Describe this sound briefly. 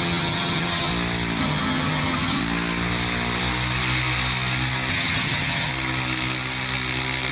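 Super stock garden pulling tractor engine running hard under the load of a weight-transfer sled.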